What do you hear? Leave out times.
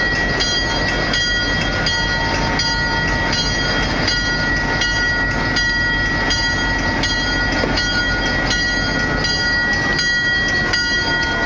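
Diesel-electric locomotive running close by.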